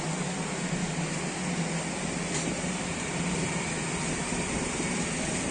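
A steady low mechanical hum under an even wash of noise.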